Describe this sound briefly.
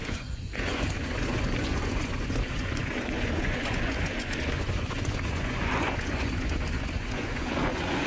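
Giant Reign mountain bike ridden fast down a trail, heard through a bike- or helmet-mounted action camera: a continuous rumble of wind and tyres on the microphone, with scattered knocks and rattles from the bike over bumps.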